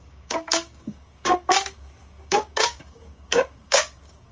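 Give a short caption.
Plastic pop tube fidget toy being stretched and squeezed.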